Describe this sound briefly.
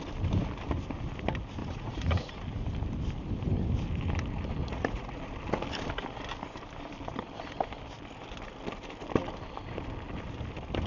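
Mountain bike rolling fast down a rocky singletrack: tyres crunching over loose stones with many clicks and knocks as the bike rattles over rocks, and wind buffeting the microphone.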